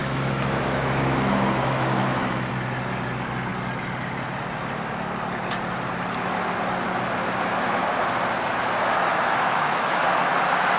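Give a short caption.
Road traffic going by.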